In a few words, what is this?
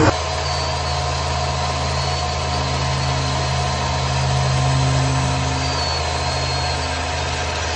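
engine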